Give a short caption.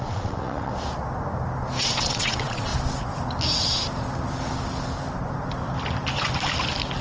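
Steady rush of moving stream water, with a few short sloshes and splashes scattered through it.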